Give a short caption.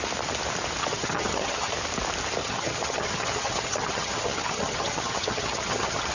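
Heavy rain falling steadily on forest ground and foliage, a dense patter of drops.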